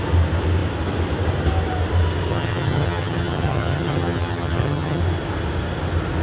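Interior noise of an R211 subway car coming into a station: a steady low rumble of wheels on rail with a faint whine that falls slowly in pitch as the train slows to a stop.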